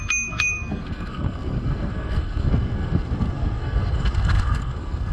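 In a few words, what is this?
bicycle bell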